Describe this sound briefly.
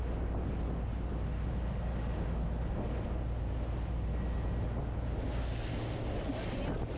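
Large party fishing boat under way: a steady low engine drone, with water rushing and spraying along the hull and wind buffeting the microphone.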